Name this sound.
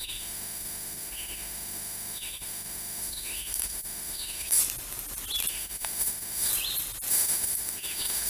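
bird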